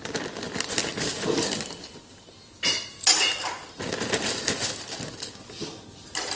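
Plastic pasta packet crinkling as it is handled, in irregular crackly bursts, loudest a little after two and a half seconds in.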